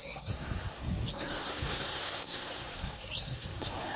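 A small songbird calling: short, high, swooping chirps repeated every second or so. About a second in there is a brief rustle of handling.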